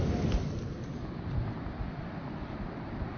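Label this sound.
wind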